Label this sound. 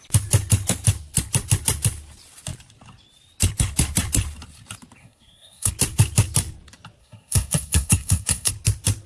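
impact driver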